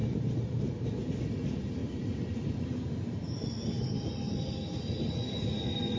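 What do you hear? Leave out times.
Trenitalia Vivalto double-deck regional train pulling in along the platform, its wheels rumbling loudly on the rails.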